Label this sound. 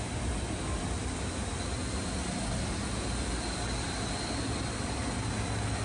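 motor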